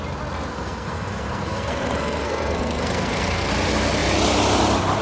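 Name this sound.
go-kart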